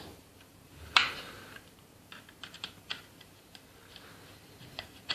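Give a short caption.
Light wooden clicks and knocks, coming irregularly and sometimes in quick clusters, as the sliding bolt of a wooden replica rifle is worked back and forth by hand.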